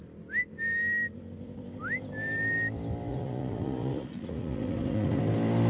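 A motorcycle engine running as the bike rides closer, growing louder from about two and a half seconds in. Before it, a whistle sounds three times at even spacing, each a quick rising note followed by a held note.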